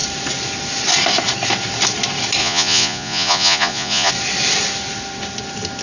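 Loose wood screws clicking and rattling in their cardboard box as a hand picks one out: a run of small sharp clicks lasting about three seconds, starting about a second in.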